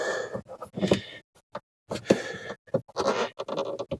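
A man grunting and breathing hard with effort in short, irregular bursts while forcing a thick dash cam cable through the small hole in a car liftgate's rubber wiring boot, with the cable rubbing against the rubber.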